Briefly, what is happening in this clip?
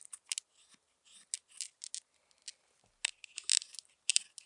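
Hook knife carving out the bowl of a wooden spoon: a run of short, irregular slicing cuts as shavings come off.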